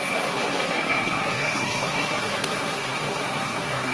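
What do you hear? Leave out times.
Scania fire engine's diesel engine running as it reverses slowly into its bay, with its reversing alarm beeping at one high pitch.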